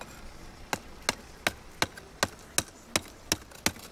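Hammer striking a locked metal money box pulled up by a magnet, a steady run of sharp blows about three a second, starting about a second in.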